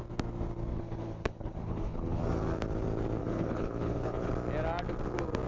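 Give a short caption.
Sport motorcycle engine running at road speed, heard from the rider's seat with wind rushing over the microphone.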